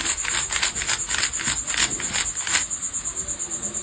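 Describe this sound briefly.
An RS3M magnetic 3x3 speed cube being turned quickly by hand.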